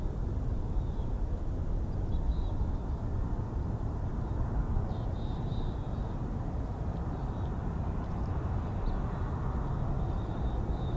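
Steady, fluctuating low rumble of wind on an outdoor microphone, with faint short high chirps from small birds several times through it.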